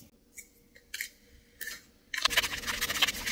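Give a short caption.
Small plastic spoon stirring and scraping around a plastic candy-kit tray, mixing powder and water into a red syrup. A few short rustles come first.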